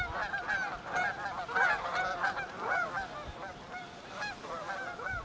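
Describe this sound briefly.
A large flock of wild geese calling, many honks overlapping in a continuous chorus as the birds circle and set in to land.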